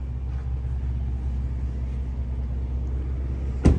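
Lincoln Navigator's 3.5 L twin-turbo EcoBoost V6 idling, heard as a low steady rumble inside the cabin, with one sharp thump shortly before the end.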